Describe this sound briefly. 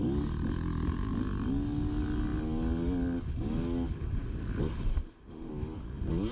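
Dirt bike engine heard from on the bike, revving up and easing off again and again as it is ridden, its pitch climbing on each pull of the throttle and dropping away on the lift-offs. A rough rumble and rattle from the ride over the bumpy dirt runs underneath.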